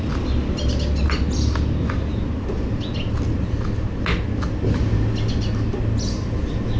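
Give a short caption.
Kitchen knife dicing red onion on a bamboo cutting board: irregular crisp knocks of the blade on the wood.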